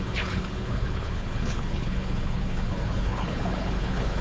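Steady low rumble of outdoor background noise with a faint steady hum, and a few faint ticks.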